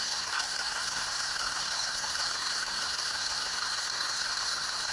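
Car engine idling with its hydraulic lifters rattling because the oil has run out, while a clear liquid is poured from a jug into the oil filler in a steady stream. One short click about half a second in.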